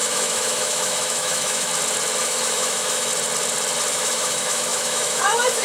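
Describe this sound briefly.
Servo motor and belt drive of a scratch-built 4th-axis indexer on an X2 mini mill, in spindle mode for turning.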